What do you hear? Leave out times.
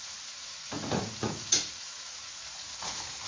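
Curry masala with freshly added ground spices frying in hot oil in a pan, sizzling steadily.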